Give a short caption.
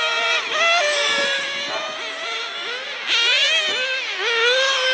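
Several 1/10-scale nitro RC cars' small glow-fuel engines running at high revs, a high whine that rises and falls in pitch as the cars accelerate and brake around the circuit.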